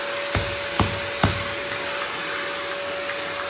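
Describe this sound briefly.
Euro Fine EF6239 1000-watt handheld vacuum cleaner running steadily with a constant whine, its upholstery brush drawing dust out of a sofa cushion's sponge.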